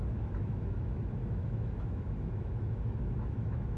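Steady cabin noise inside a Boeing 737-900ER over the wing during descent: its CFM56-7B engines and the airflow make a constant low rumble.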